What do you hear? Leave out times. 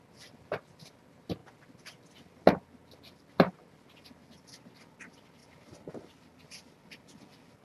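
Cat litter box being emptied and changed.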